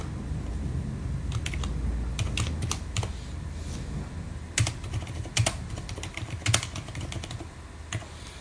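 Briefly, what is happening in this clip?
Typing on a computer keyboard: irregular keystroke clicks over a low background hum.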